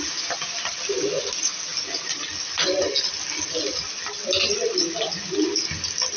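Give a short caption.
Chopped onions sizzling in hot oil in a frying pan, a steady hiss with scattered crackling pops.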